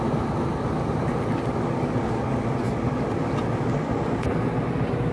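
Wall-mounted refrigeration condensing units running: a steady hum and fan whir with faint even tones, and a faint tick about four and a half seconds in.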